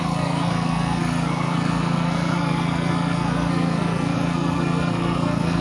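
Floating fish-feed pellet extruder running, its motor giving a steady, unchanging hum.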